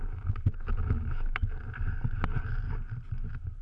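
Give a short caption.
Close handling noise of a GoPro action camera held in the hands: rubbing, scraping and knocks on the housing as it is worked onto a helmet.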